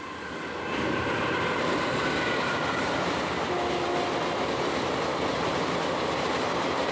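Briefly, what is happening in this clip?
Express train hauled by an electric locomotive crossing a steel girder bridge at speed: a loud steady rush with wheels clattering over the rail joints.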